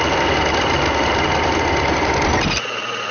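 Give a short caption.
A small motor-driven machine whirring steadily.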